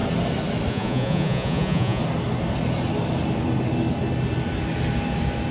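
Steady jet aircraft noise: a continuous rush of engine and air noise with a low hum and a faint high whine, holding an even level.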